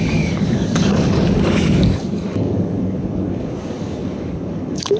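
A magnet-fishing magnet thrown into the river on its rope: splashing and rushing water for about two seconds, then quieter lapping water and wind on the microphone, with a short knock near the end.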